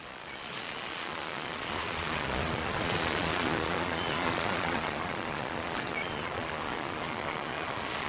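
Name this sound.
rushing noise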